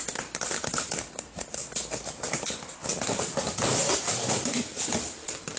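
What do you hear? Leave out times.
Handling noise: a few separate clicks and taps.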